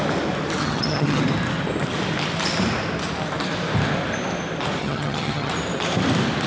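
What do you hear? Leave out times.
Table tennis balls clicking off paddles and tables in rallies, with short squeaks of sneakers on a gym floor, over the steady chatter of a busy hall.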